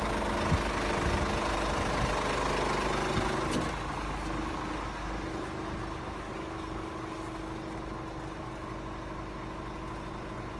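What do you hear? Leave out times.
Scania R450 truck's diesel engine idling steadily, with a few sharp knocks.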